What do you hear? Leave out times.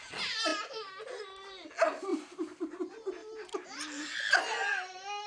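A toddler girl laughing hard in long, choppy bursts of giggles.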